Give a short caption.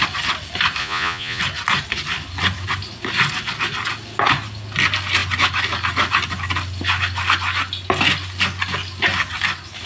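Stone pestle (ulekan) pounding and grinding chilies, garlic, shallots, tomatoes and candlenuts in a clay cobek mortar: irregular knocks of stone on clay mixed with wet, gritty scraping, as the ingredients are crushed into sambal paste.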